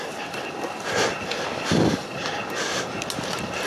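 Footsteps and twigs brushing against clothing while pushing through dense dry heath scrub, with a louder swish or thump about two seconds in.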